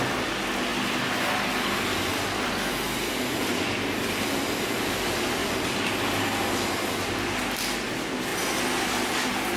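Drum peanut roasting machine running with a steady mechanical rattle and hum, while raw peanuts poured from a sack slide through its hopper into the drum.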